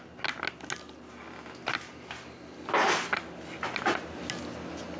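Scattered sharp clicks and knocks, several close together in the first second and a few more around four seconds in, with a brief rustle about three seconds in, over a faint steady hum.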